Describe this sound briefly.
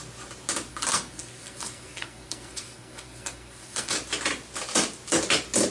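Irregular clicks, crackles and rustles of backboard straps and head-immobilizer fasteners being handled and pressed into place while a patient's head is secured to a spine board.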